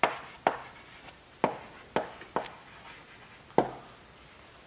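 Chalk writing on a blackboard: about six sharp taps and short scrapes of the chalk as words are written, each one brief and fading quickly.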